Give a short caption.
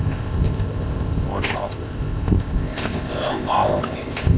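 Wind buffeting a phone's microphone, a steady low rumble, with faint voices talking underneath.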